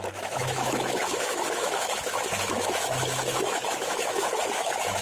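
Soapy water sloshing and churning continuously in a plastic basin as a hand rapidly scrubs a small plastic toy dinosaur under the foam.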